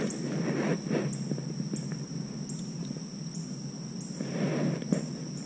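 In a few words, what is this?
insects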